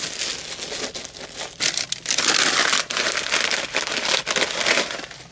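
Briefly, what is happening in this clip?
Dishes being handled: sharp knocks of a plate, frying pan and cutlery being set down.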